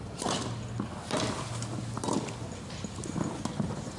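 Tennis rally: racket strings hitting the ball, with three crisp hits a little under a second apart starting with the serve, then a few fainter knocks.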